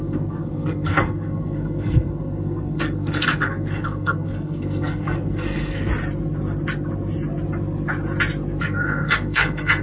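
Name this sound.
furniture assembly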